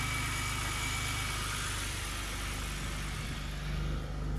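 BMW E90's N52 straight-six, fitted with an open cone air filter, idling steadily just after being started on fresh oil. A thin high whine rides over it in the first half and fades out.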